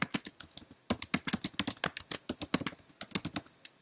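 Typing on a laptop keyboard: a quick, irregular run of key clicks as an email address is typed out, with a brief pause about a second in.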